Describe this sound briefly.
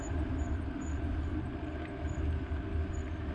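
Road vehicle running steadily.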